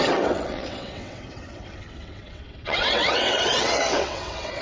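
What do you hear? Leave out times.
Traxxas Kraton RC car's brushless electric motor and tyres in two short bursts of acceleration.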